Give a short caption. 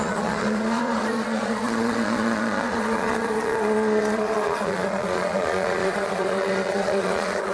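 Dodge Ram pickup's Cummins turbo-diesel engine held at high revs under full load as the truck drags a weighted pulling sled, its tires spinning in the dirt.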